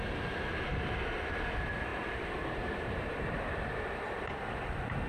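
Jet airliner's engines running on the runway, a steady distant rumble and hiss with a faint high whine. A sharp click sounds about four seconds in, with a smaller one just after.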